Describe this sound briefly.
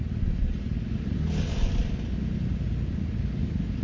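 Side-by-side UTV engine idling with a steady low rumble and a couple of brief swells.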